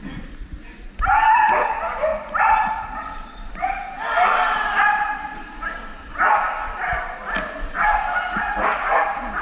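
A dog barking and yipping over and over, in short volleys about a second apart with brief pauses: an agility dog barking as it runs the course with its handler.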